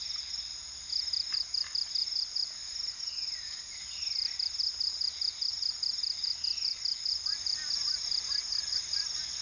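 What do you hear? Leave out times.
Evening insect chorus, crickets and similar insects, with a steady high shrilling and repeated bursts of rapid pulsed chirps.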